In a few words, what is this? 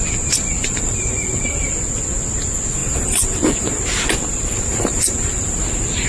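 insects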